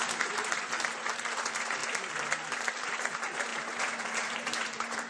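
Theatre audience applauding, a dense patter of clapping that thins out and fades near the end.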